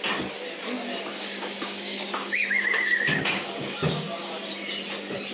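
A puppy gives one short, wavering whine about halfway through, over the shop's background bustle with a few sharp knocks.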